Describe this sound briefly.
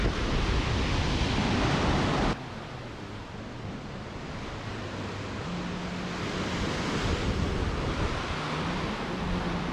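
Wind blowing across the microphone over the rush of sea water, a steady roar of noise with no voices.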